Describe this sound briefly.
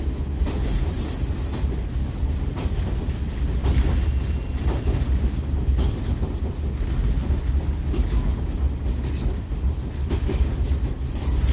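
KiHa 147 diesel railcar running along the line, heard from inside the car: a steady heavy low rumble from engine and running gear, with the wheels clicking over rail joints at irregular intervals.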